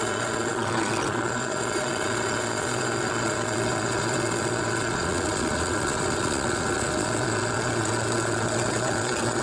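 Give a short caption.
Drill press running steadily as its freshly sharpened four-facet twist bit drills into a metal plate held in a vise. This is a test cut of the new grind.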